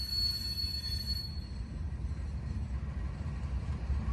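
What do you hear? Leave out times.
Slow-moving CSX freight train of coal cars rolling past.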